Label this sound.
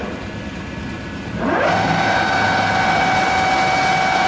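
lathe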